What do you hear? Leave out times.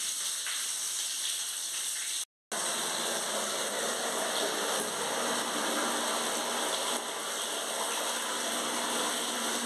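Water running steadily from two wall taps, hot and cold, splashing over a hand.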